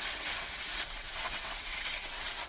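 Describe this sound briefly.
Steady hiss from a frying pan of fish pieces on a portable gas stove, with a plastic bag rustling as salt is poured from it onto the fish.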